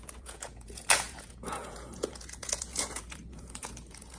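Trading-card wrapper being torn open and crinkled by hand, in irregular crackles with one sharp, loud rip about a second in.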